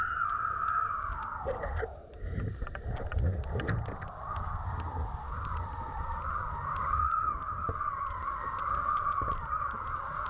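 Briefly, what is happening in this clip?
Wind rushing past a camera mounted on kite lines, with low buffeting and a high whistle that wavers in pitch and drops out a few times as the kite moves.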